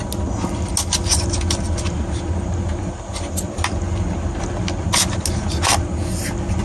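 Plastic clicks and light rattles of DJI Mavic Mini drone batteries being handled and slid out of their Fly More charging hub, with a sharp click about half a second in and a few more later, over a faint low hum.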